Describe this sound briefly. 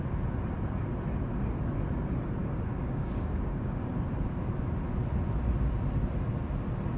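Steady low rumble of distant city traffic heard from high up, an even wash of noise with no single vehicle or event standing out.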